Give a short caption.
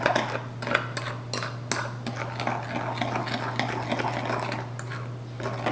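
Metal teaspoon stirring in a ceramic mug, clinking irregularly against the sides as it mixes instant coffee, sugar and hot water into a dark syrup, with a steady low hum underneath.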